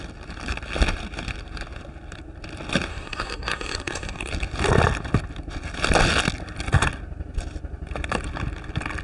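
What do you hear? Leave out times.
Foil candy wrappers crinkling and rustling as chocolates are handled and one is unwrapped, with many sharp clicks and taps.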